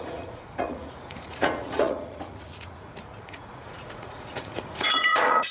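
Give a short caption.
Metal clanks and clinks from an old cast-iron geared steel shear as its blade arm is worked open.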